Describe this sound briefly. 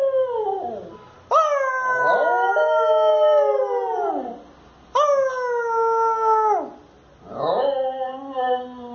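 Lhasa apso howling: five long howls with short breaths between, each starting abruptly and sliding down in pitch as it ends.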